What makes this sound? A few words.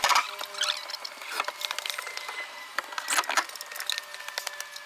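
cordless drill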